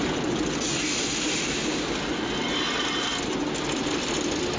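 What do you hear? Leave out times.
Steam locomotive moving slowly, a steady heavy rumble and grind.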